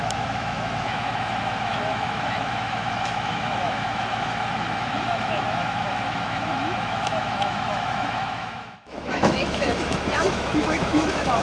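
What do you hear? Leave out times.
A fire engine running steadily with an even engine drone and indistinct voices.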